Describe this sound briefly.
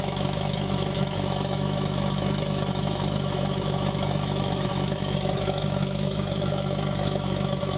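Waste-oil burner with an electric blower, burning waste vegetable oil and cranked up high, running with a steady loud roar and hum.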